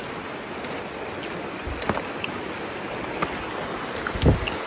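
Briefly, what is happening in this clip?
Stream water rushing steadily over rocks, with a few low thumps.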